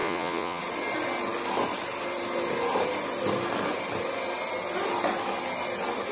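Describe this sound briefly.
Electric hand mixer beating creamed butter, sugar and eggs for cookie dough, its motor whirring steadily.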